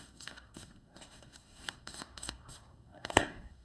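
A deck of tarot cards being handled and shuffled: soft, scattered card clicks and rustles, with one sharp snap near the end.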